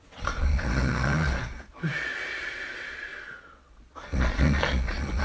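A man snoring: two long snores, one about half a second in and one near the end, each closed by a short snort. The final snort is the loudest.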